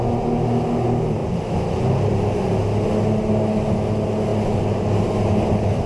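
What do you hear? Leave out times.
Twin Yamaha outboard motors running steadily at cruising speed, heard from inside the boat's cabin under a hiss of wind and water.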